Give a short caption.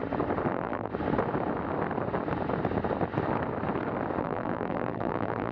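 Steady wind rush on the microphone of a handlebar-mounted Garmin VIRB action camera on a road bicycle riding at about 35 to 50 km/h.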